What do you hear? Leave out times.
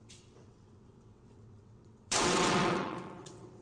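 Gunshots echoing in an indoor firing range.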